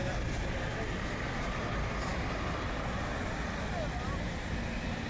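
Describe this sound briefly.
Roadside traffic noise: vehicle engines running and cars passing, with a crowd's voices faintly in the background.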